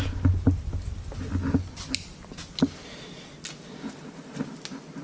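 Bubble wrap and a cardboard box being handled: scattered light crinkles, rustles and taps, with a low rumble of handling in the first couple of seconds.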